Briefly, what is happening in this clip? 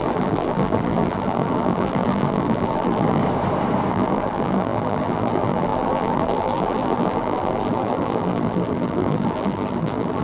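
Great Western Railway Class 165 diesel multiple unit running along the line, heard from inside the carriage: a steady rumble and rush of wheels on rail.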